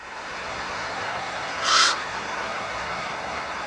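A single harsh bird call, like a crow's caw, about a third of a second long, near the middle, over a steady background hiss.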